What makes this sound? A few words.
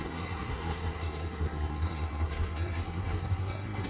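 freight train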